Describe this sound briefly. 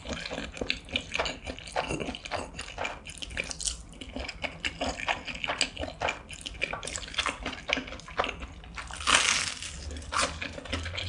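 Close-miked eating sounds: wet slurping of saucy fried noodles and steady chewing, with bites into a fried, breaded cheese pork cutlet.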